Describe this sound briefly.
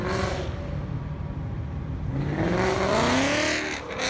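Ford Mustang engine revving hard as the car is thrown sideways through a corner.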